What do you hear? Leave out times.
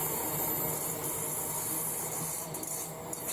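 Class 67 diesel locomotive approaching and passing close by at the head of a train of coaches.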